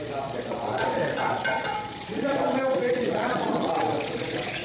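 Fish frying in a pan of oil on a gas stove, and a utensil stirring and knocking inside an aluminium pot, with a few sharp clicks about a second or two in. People are talking indistinctly in the background.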